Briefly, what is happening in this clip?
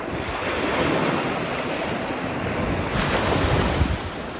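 Small sea waves breaking and washing up on a sandy shore, the surf swelling and easing as each wave comes in, with wind buffeting the microphone.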